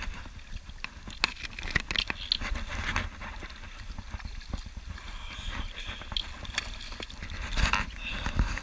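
Shallow river water sloshing and splashing close by, with scattered knocks and clicks and a steady low rumble throughout.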